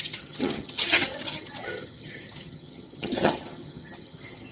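Paper wrapping and tape being pulled and handled on a cardboard gift box, heard as a few brief crinkles and rips. The loudest comes about three and a half seconds in.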